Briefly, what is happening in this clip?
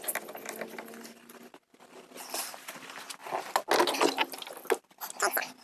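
Handling clatter of a plastic water jug and its hose: rustling, knocks and clicks.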